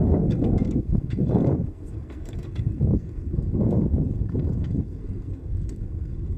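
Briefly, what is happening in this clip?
Wind buffeting a handlebar-mounted microphone while riding, a low uneven rush that swells several times, with scattered light clicks and rattles.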